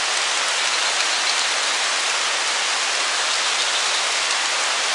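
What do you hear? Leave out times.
Steady heavy tropical rain falling on rainforest foliage and a river.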